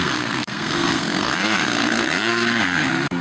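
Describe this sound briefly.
Motocross dirt bike engines revving hard, their pitch rising and falling again and again as the riders open and close the throttle and shift through corners.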